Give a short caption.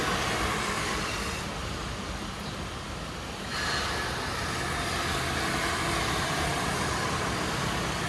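Road traffic at an intersection: scooters and cars drive past with a steady run of engine and tyre noise.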